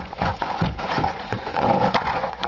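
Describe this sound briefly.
Handling noise close to the microphone: an irregular run of clicks and knocks with rustling of a padded jacket and gloves as a kayak paddle is handled over the kayak's deck.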